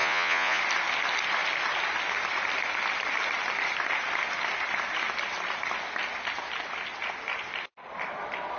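Concert audience applauding, a dense steady clapping that slowly fades; the sound drops out for a moment near the end.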